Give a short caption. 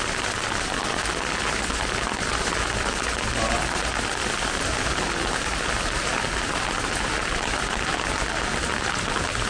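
Steady rain falling, a dense patter of drops that goes on evenly throughout.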